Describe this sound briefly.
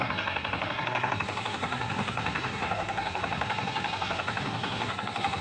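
Portable circular sawmill running steadily.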